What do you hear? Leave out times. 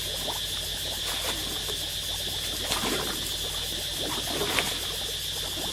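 Tropical wetland night chorus: a steady high-pitched insect drone, with frogs giving many short, irregular calls over it.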